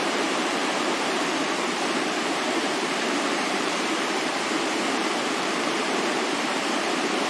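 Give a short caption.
Floodwater pouring over a concrete dam spillway and crashing into churning whitewater below: a steady, unbroken rush of water.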